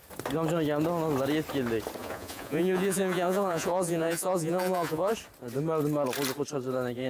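A man talking at length in the foreground.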